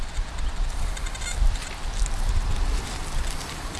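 Outdoor wind rumbling on the microphone, with faint distant bird calls about a second in.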